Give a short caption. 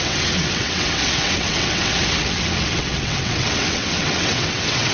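Engine of an open safari 4x4 running under load as it drives through a flooded track, with water splashing and churning around the wheels.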